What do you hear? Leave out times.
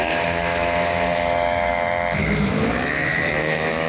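Racing 130cc automatic scooters with single-cylinder engines revving hard as they pass, several times over. The engine note climbs as they accelerate and drops as they back off.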